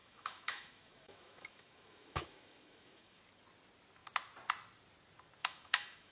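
About eight short, sharp clicks and light knocks at irregular intervals from hands working the pillar drill's fittings and controls. The drill motor is not running.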